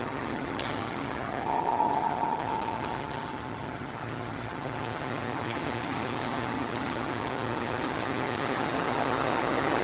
inside an old swimming pool - wind (outside) SW 19 km/h
Cerro Sombrero was founded in 1958 as a residential and services centre for the national Petroleum Company (ENAP) in Tierra del Fuego.